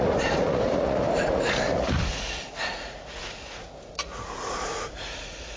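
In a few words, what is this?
man breathing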